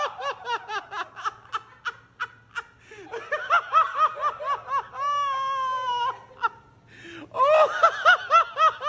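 A person laughing hard in quick, high-pitched bursts, broken about five and a half seconds in by one drawn-out squeal that falls slightly, then a short pause before the laughing starts again.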